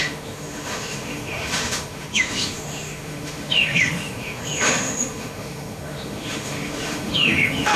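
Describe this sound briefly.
Small birds chirping in short repeated calls.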